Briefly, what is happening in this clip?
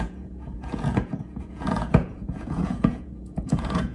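Handheld manual can opener with a turning key cutting around a steel can lid.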